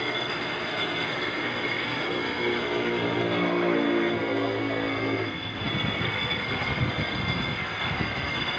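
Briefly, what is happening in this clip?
Surgical gauze rolling machine running steadily, its rollers and drive making a constant clattering noise with a steady high whine.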